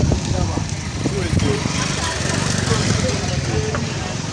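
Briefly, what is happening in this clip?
Several people talking over street noise, their words not clear, with the motorcycle taxis' engines running.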